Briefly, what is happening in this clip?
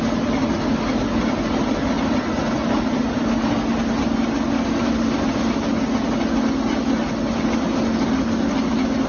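Small rice milling plant running at full operation: several milling machines driving together in a loud, steady drone with a strong low hum and a dense hiss of moving grain and air.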